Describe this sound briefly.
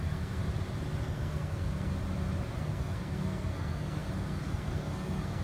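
A vehicle engine idling, a steady low hum.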